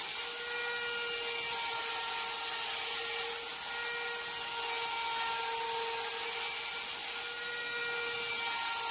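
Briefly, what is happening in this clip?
Router spindle on an MPCNC machine running with a steady high whine as a 1/4-inch end mill cuts a 10 mm deep pocket in iroko hardwood.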